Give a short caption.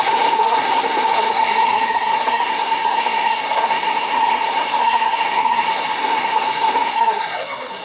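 KitchenAid bowl-lift stand mixer running with a steady whir, creaming butter and sugar in its steel bowl.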